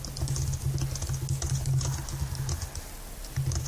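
Computer keyboard typing: a quick, irregular run of key clicks over a low, uneven hum.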